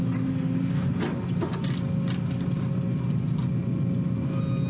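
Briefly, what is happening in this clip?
Case excavator's diesel engine running steadily under digging load, heard from inside the cab, with hydraulic whine and scattered sharp cracks and knocks as the bucket rips out tree stumps and roots.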